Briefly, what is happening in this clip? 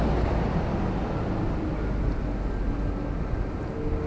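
Street traffic: cars and a bus passing close by on a city street, a steady rumble of engines and tyres.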